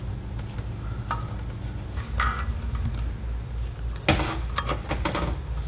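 Light metallic clinks and knocks as a steel crankshaft is worked into a small engine block and onto its connecting rod, the sharpest knock about four seconds in, over a steady low hum.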